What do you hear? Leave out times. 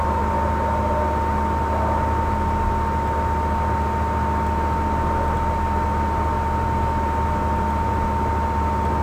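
Steady hiss with a low hum and a constant high-pitched whine, unchanging throughout, with no other events.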